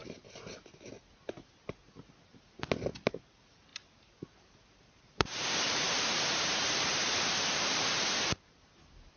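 Scattered faint clicks and rustling at a home breaker panel during an RCD trip test. About five seconds in there is one sharp click, then a steady hiss that stops suddenly about three seconds later.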